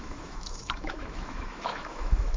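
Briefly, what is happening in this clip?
Water lapping and trickling along a kayak's hull as it is paddled across a lake, with many small splashes and drips.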